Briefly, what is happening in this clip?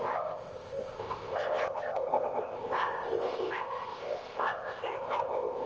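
Many dogs barking and yelping at once. Short sharp barks and longer drawn-out cries overlap without a break.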